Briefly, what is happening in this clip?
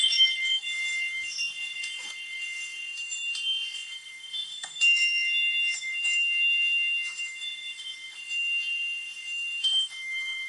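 Chimes ringing: many light strikes, each leaving several high steady tones sounding together.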